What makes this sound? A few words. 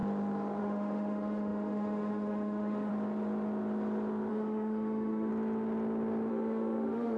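car engine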